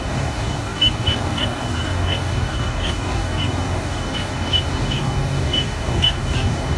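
Steady low rumble of a vehicle driving, heard from inside the cabin. A series of short, high beeps at uneven spacing starts about half a second in.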